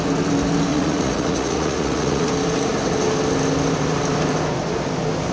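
Engine of a road vehicle running steadily under way, heard from inside the cabin: a low drone with a few held tones over road noise, growing louder just after the start and easing near the end.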